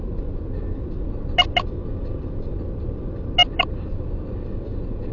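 Steady low road rumble of a car driving on a wet freeway, heard from inside the cabin. A pair of quick sharp clicks comes about every two seconds.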